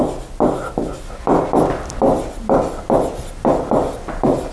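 Stylus tapping and scratching on a tablet screen during handwriting, a quick run of short, sharp taps about three a second as each letter is written.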